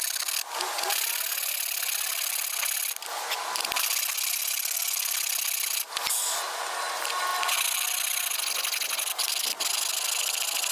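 Hand tool scraping down a poplar wood handle in long, rough strokes, with short breaks every one to three seconds.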